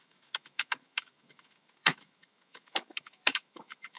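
Computer keyboard typing: a run of faint keystrokes in uneven clusters, the loudest about two seconds in.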